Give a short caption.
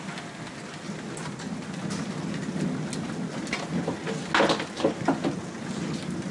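Steady rain falling on the rooftops, with scattered close drip and tap sounds.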